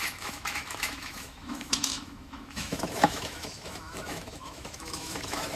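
Handling noise: light rustling and small clicks as a foam pet-button tile and rubber grommets are handled, with one sharper click about two and a half seconds in.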